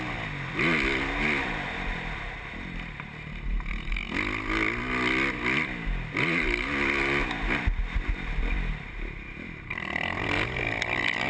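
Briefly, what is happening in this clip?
KTM motocross bike engine revving hard and falling off again and again through the gears over jumps and corners, heard from the rider's helmet camera.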